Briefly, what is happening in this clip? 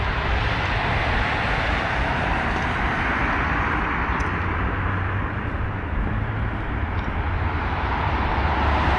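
Road traffic on a wide city avenue.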